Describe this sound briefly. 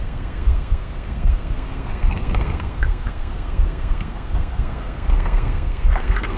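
River water sloshing and splashing as someone wades and works by hand underwater.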